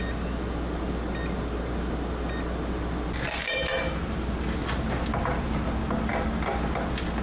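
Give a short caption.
Hands working inside an open PC case.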